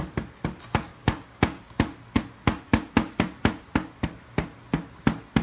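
Rapid, even tapping of a small excavation hammer and chisel chipping at a chocolate fossil dig block, about four sharp knocks a second.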